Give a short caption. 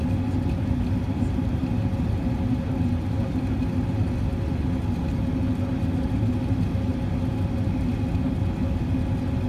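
Airbus A380 airliner cabin noise by the window: the steady drone of the jet engines and rushing airflow, with a constant low hum, during the descent on approach.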